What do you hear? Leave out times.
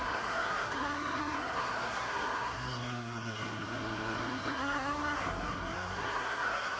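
Audi R8 LMS GT3 EVO race car's V10 engine heard from inside the cockpit, climbing through the gears in quick steps.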